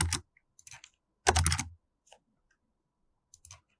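Computer keyboard keys being pressed in a few short runs of clicks, the loudest run about one and a half seconds in: copying and pasting lines of code.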